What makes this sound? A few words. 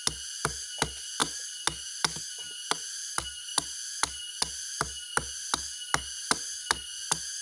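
machete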